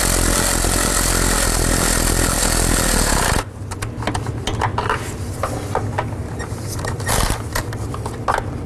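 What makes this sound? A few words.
power tool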